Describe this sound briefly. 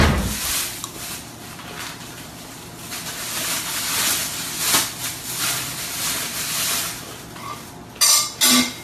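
Metal spoon scraping and clinking in a small plastic cup while eating.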